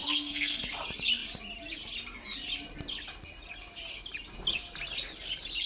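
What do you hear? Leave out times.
Several budgerigars chirping and warbling together in a dense, continuous, overlapping chatter of quick high chirps.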